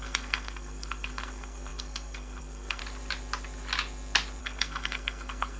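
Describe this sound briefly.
Typing on a computer keyboard.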